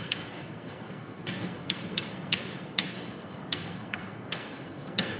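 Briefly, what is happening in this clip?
Chalk tapping and scraping on a blackboard as words are written.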